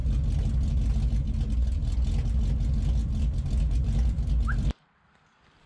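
Iron big-block V8 of a 1963 Ford F100 running steadily through its exhaust, a loud deep rumble with no revving. It cuts off abruptly about four and a half seconds in, leaving faint outdoor quiet.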